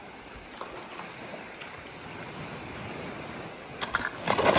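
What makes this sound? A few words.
water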